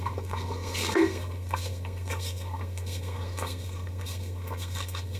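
Biting into and chewing a hard milk-chocolate bar with crispy rice pieces: faint scratchy crunching, with one short, louder sound about a second in. The chocolate is hard and tough to bite into.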